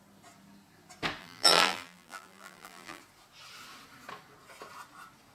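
Metal parts of an antique butter churn's cast gear head and lid being handled on a workbench: small clinks and taps, with one louder metallic clatter about one and a half seconds in.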